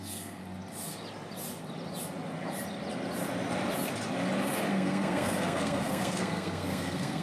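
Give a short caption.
A pickup truck's engine approaching and growing steadily louder as it pulls up close.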